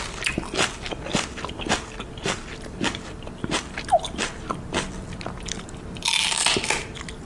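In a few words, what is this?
chewing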